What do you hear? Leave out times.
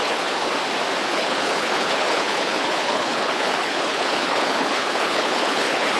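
The Breitach river rushing through a narrow rock gorge: a steady wash of whitewater that grows slowly louder.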